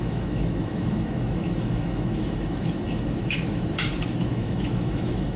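Soft wet mouth smacks and clicks of a man eating baked catfish, two close together near the middle, over a steady low room hum.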